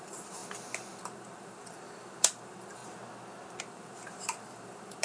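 Half a dozen light, scattered clicks and taps as fingers press on the compute modules and their plastic retaining clips on a Turing Pi cluster board, checking that the modules are seated. The sharpest click comes about two and a half seconds in.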